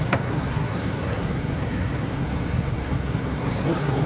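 A flatbed tow truck's engine running steadily at a low, even pitch while its winch takes up the cable on the car, with a single sharp click about a third of a second in.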